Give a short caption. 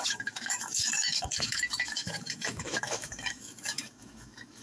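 An animal eating from a metal bowl.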